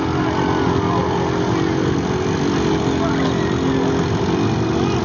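Off-road vehicle engines running steadily at low revs: a lifted 4x4 on huge mud tyres, with a quad bike passing close by.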